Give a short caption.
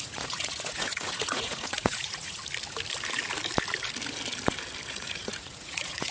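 Water running out of an open riser pipe and splashing into a muddy puddle. The water is left running on purpose while a faucet is threaded onto the riser, so the flow keeps dirt out of the threads.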